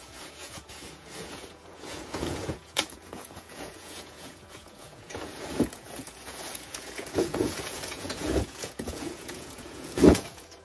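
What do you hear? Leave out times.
Handling noise from flat-pack baby dresser parts and their packaging: rustling and crinkling with scattered clicks and knocks.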